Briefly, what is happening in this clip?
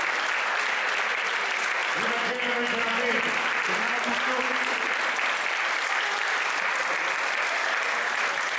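An audience applauding in a long, steady round of clapping, with a few voices audible through it.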